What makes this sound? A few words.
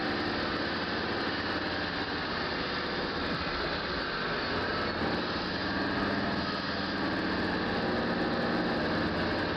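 car engine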